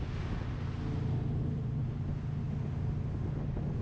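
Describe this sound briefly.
Motorboat engine running at speed with a steady low drone, under rushing water and wind buffeting the microphone.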